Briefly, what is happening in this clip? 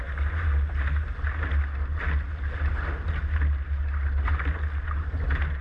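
Water rushing and splashing along the hulls of a Dart catamaran sailing at speed, over a steady heavy rumble of wind buffeting the hull-mounted camera's microphone.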